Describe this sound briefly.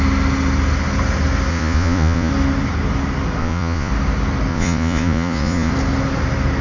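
Steady road traffic noise, with cars and engines running and a constant low hum.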